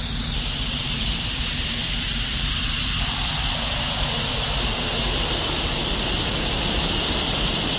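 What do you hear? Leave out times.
Steady hissing noise over a low rumble.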